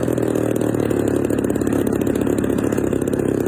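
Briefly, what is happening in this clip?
Engine of a large RC aerobatic model plane: a few knocks as the propeller is flipped by hand.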